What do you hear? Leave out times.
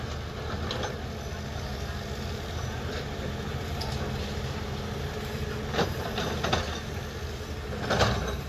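Heavy construction machinery's diesel engines running steadily.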